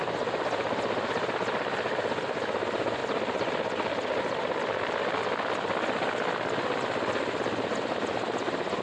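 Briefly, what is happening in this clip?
Helicopter rotor running steadily, a constant chopping drone that does not let up.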